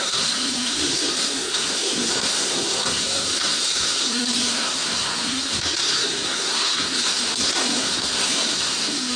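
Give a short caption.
Rice sizzling on a teppanyaki steel griddle while metal spatulas stir, scrape and tap against the hot plate, making sharp clicks scattered through a steady hiss.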